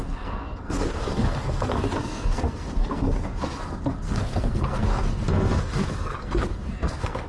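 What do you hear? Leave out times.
Cardboard boxes and flattened cardboard sheets being shoved and shuffled around inside a metal dumpster: continuous rustling and scraping with many irregular knocks and thuds.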